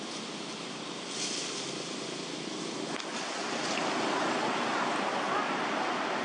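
Wind rushing through tree leaves, a steady noise that swells louder about four seconds in, with one faint click a little before.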